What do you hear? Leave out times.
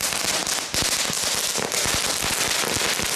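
A whole pack of category 1 firecracker strings (knetterlinten), lit together, going off as one dense, rapid, unbroken crackle of small bangs.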